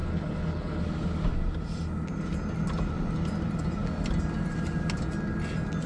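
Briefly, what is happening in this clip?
Car interior noise while driving: a steady low engine and road rumble, with a few short clicks and rustles from a paper takeout bag and fork.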